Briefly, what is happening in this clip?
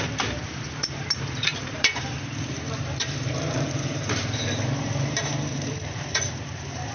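Eggs being beaten in a steel bowl.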